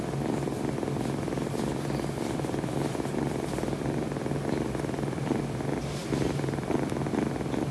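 A baby kitten purring steadily while it dozes, with a continuous low, pulsing rumble.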